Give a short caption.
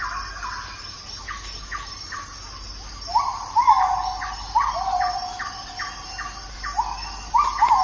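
Forest birdsong: several birds calling.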